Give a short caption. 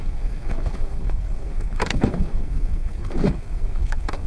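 Small waves slapping irregularly against the hull of a boat, with a steady low wind rumble on the microphone.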